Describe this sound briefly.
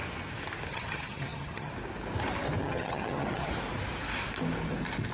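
Ice hockey play: skate blades scraping and carving on the ice in a steady wash of noise.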